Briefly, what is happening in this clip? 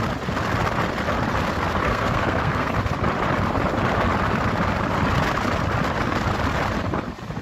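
Running noise of an express passenger train, heard from inside a coach at speed: wheels on the rails and rushing air.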